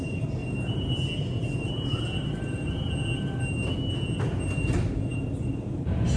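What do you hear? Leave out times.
Kunming Metro Line 5 subway car standing at the platform with a steady low rumble.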